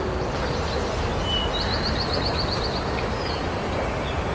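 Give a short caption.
Outdoor nature ambience.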